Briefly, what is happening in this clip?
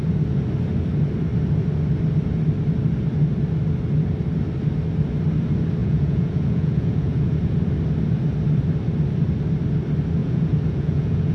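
Steady cabin noise inside a Boeing 787-9 airliner in flight: the even rumble of its engines and the airflow past the fuselage, with a faint steady hum over it.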